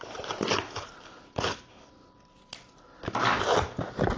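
Plastic bags and packaging crinkling and rustling as they are handled, with a few sharp clicks and a louder burst of crinkling about three and a half seconds in.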